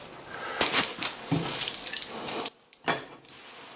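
Paper towel rubbing and dabbing a raw steak on a ceramic plate to dry its surface: uneven papery rustling and scuffs, broken by a brief drop to silence a little under three seconds in.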